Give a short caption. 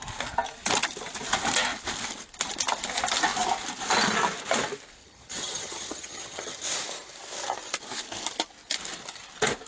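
Rummaging through bagged rubbish in a dumpster: plastic bags rustling and crinkling, with irregular clicks and knocks as items are handled and moved.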